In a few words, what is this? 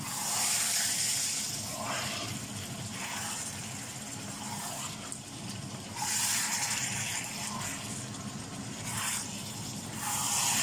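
sizzling pan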